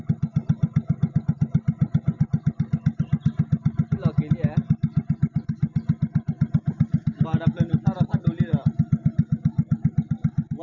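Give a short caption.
Small engine running steadily, with an even, rapid putt-putt pulse.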